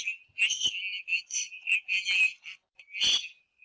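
Garbled, tinny audio coming through an online meeting connection: choppy chirping bursts in which no words can be made out.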